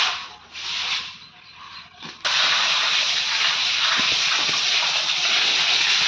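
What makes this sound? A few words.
broom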